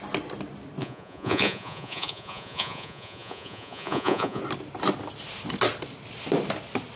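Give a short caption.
Scattered clicks, taps and rubbing of metal and plastic parts being handled by gloved hands as a new shaft seal is fitted on a washing machine's spin-dryer motor assembly. Half a dozen knocks stand out among the quieter handling noise.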